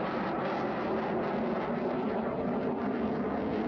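Fighter jet's engine noise, loud and steady, as the jet banks through a display manoeuvre.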